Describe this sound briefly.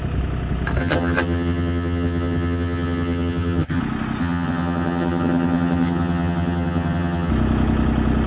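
Diesel engine of a mini excavator idling steadily.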